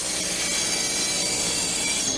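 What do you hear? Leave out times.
Table saw running and crosscutting a solid-wood door panel pushed through on a crosscut sled.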